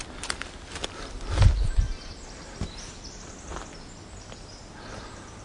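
Footsteps crunching over twigs and dry forest litter, with a heavier thud about one and a half seconds in; after that the steps fade to quiet outdoor ambience with faint high chirps.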